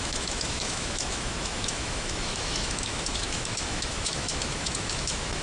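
Computer keyboard typing: a quick, irregular run of key clicks that dies away about five seconds in.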